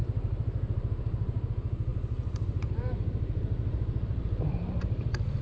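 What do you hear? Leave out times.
Yamaha motor scooter engine idling steadily, an even low putter that runs throughout without revving.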